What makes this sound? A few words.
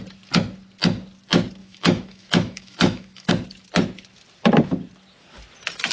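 hammer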